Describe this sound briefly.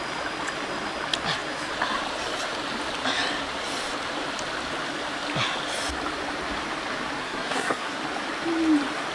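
Shallow rocky stream running steadily.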